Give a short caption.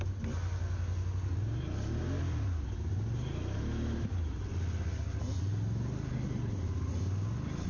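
ATV engine running while riding through mud.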